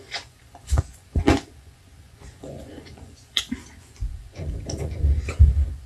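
A person drinking from a plastic soda bottle and tasting it: a few faint, sharp mouth clicks and swallows, then a low, soft handling rustle in the last couple of seconds.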